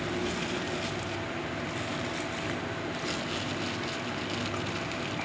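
Steady low background hum of room tone, with a few faint brief rustles.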